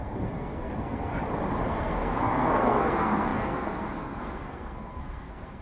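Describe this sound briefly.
A car passing on the road.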